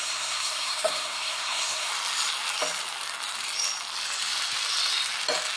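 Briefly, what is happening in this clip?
Batter and ghee sizzling steadily in a hot nonstick frying pan as more batter is ladled over a stack of thin pancakes, with a few light clicks of the steel ladle against the food and pan.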